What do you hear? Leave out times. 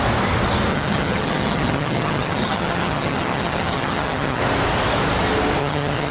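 Busy city street ambience: steady traffic noise with motor vehicle engines running and passing.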